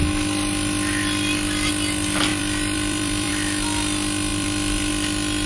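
A steady hum made of several fixed tones over a low, even noise, with a faint tap about two seconds in.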